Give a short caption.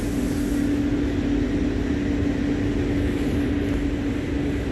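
Madrid Metro train running through a tunnel, heard from inside the passenger car: a continuous rumble of the moving train with a steady hum.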